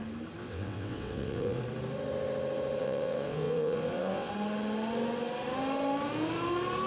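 Watersnake T18 12-volt electric trolling motor spinning its propeller in open air through a PWM speed controller. Its whine rises steadily in pitch and grows louder as the controller dial is turned up toward full speed.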